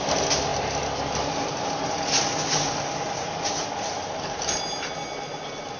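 Inside a Scania L94UB Wright Solar single-deck bus on the move: diesel engine and road noise with knocks and rattles from the body. The low engine hum falls away about one and a half seconds in. About four and a half seconds in there is a sharp click followed by a brief ringing tone.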